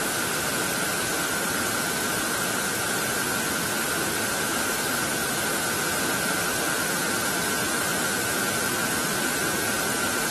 Bedside lamp humming in quiet bedroom at night.